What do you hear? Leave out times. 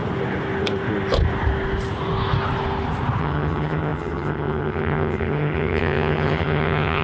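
Highway traffic passing at speed: a steady rush of tyres and engines, with engine notes that rise and fall as vehicles go by.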